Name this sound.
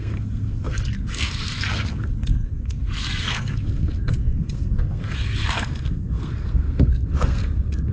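water splashing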